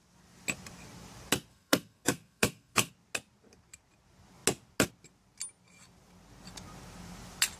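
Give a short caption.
Hammer striking a copper pipe reducer slid onto a screwdriver shank used as a mandrel.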